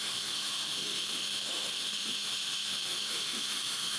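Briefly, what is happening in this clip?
Tattoo machine buzzing steadily while needling colour into the skin of a forearm.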